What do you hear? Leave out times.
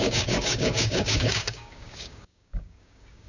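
Hammer blows seating an axe head on a zebra wood handle and driving a metal wedge into its eye.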